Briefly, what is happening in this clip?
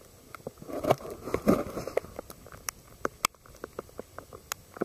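Gunfire from a 1911 pistol.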